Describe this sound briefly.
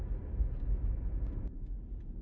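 Car driving on a road, heard from inside the cabin: a steady low rumble of engine and tyre noise.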